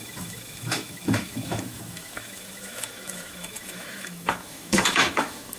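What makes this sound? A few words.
hand tools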